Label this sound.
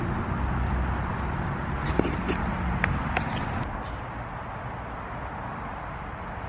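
ambient noise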